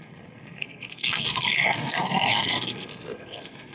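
Outdoor ambience picked up by a phone's microphone, with a sudden loud rushing, scraping noise a little over a second in that lasts about a second and a half, then fades back to the low background.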